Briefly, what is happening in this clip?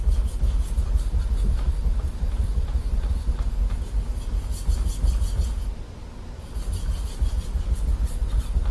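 Steel kitchen knife blade being stroked back and forth on a hard natural Chinese whetstone, making a steady rhythmic scraping.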